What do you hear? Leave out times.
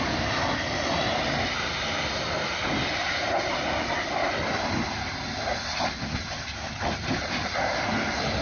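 High-pressure washer jet spraying water against the steel rear of a truck trailer: a steady, loud hiss of spray.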